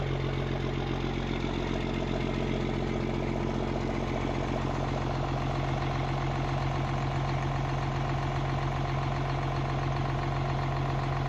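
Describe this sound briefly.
Engine idling steadily: a constant low hum that holds the same pitch throughout.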